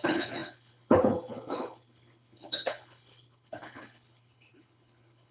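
Dishes, pans and utensils being handled in a kitchen: a run of several clinks and knocks, the loudest a ringing clatter just over half a second in, over a faint steady hum.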